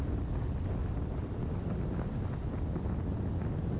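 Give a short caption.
Steady wind noise on the microphone over the running and road noise of a car driving.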